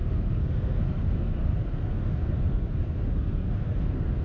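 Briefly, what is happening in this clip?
Cabin noise of a Toyota Mirai 2 hydrogen fuel-cell car at motorway speed, around 135 to 160 km/h: a steady low rumble of tyre and wind noise.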